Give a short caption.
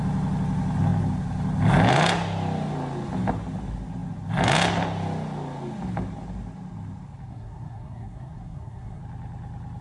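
Jeep Wrangler Rubicon 392's 6.4-litre HEMI V8 through a Borla ATAK cat-back exhaust.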